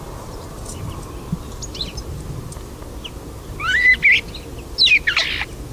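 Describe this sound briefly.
Common starling calling.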